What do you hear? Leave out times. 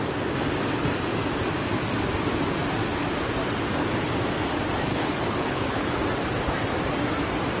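Waterfall pouring over rocks into a rocky stream: a steady, even rush of falling water.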